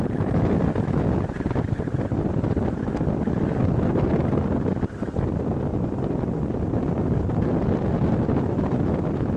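Bass boat under way on its outboard: a steady rush of wind buffeting the microphone, mixed with the noise of the hull running over the water.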